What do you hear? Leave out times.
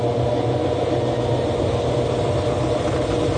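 GE 15 kg top-load washing machine in its final spin with a load of towels.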